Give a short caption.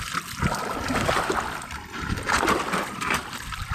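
Water splashing and lapping around a small wooden fishing boat, with a few knocks on the boat.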